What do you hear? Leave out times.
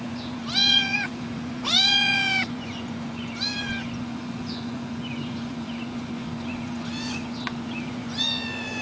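Young orange tabby kitten meowing repeatedly: about eight high-pitched meows.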